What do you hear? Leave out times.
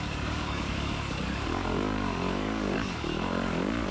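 A 2017 Yamaha YZ250F's single-cylinder four-stroke engine revving up and down as the dirt bike is ridden hard, its pitch rising and falling again and again with the throttle, heard close up from on the bike.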